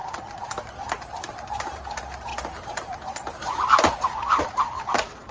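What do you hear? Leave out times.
Speed jump rope turning fast, its cable whirring and slapping the rubber mat in a quick, even rhythm with light foot landings.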